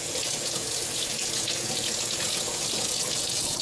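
Kitchen tap running in a steady stream into the sink, then shut off at the end.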